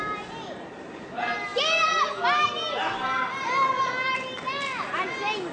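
Children in the audience shouting and cheering in high-pitched voices, starting about a second in and calling out again and again.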